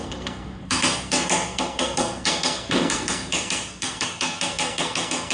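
A hammer strikes a motorcycle's top triple clamp to drive it down onto the fork tubes and steering stem: a quick run of about twenty sharp metal-on-metal blows, roughly four a second. Each blow rings briefly. The blows start about a second in and stop shortly before the end.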